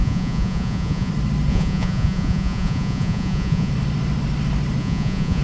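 An engine idling steadily, a low even hum, with a faint click about one and a half seconds in.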